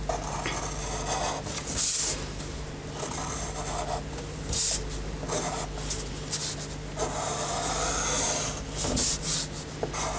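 Pencil lead scratching lightly on paper in short sketching strokes as curved ellipse lines are drawn freehand, with a few louder strokes standing out.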